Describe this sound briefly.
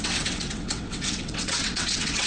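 Small packet crinkling and crackling in the hands as it is handled and opened, an irregular run of rustles.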